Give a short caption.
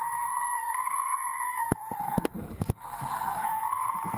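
Kiteboard planing over choppy water: a steady rushing hiss of water and spray under the board, mixed with wind on the camera.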